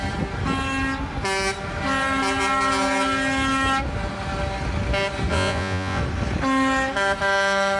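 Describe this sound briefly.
Concrete mixer trucks rolling past slowly with diesel engines running, their horns sounding again and again in short and long blasts at several different pitches, sometimes overlapping.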